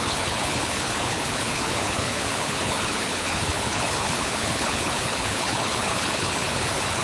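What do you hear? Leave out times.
Heavy rain pouring steadily in an even hiss, with water running off a roof edge.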